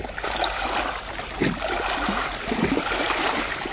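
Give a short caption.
Small waves lapping and sloshing at the edge of a reservoir, an irregular run of soft splashes.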